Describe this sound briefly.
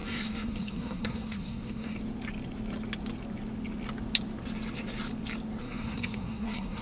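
Close-up chewing and mouth clicks over a steady low hum in a car cabin.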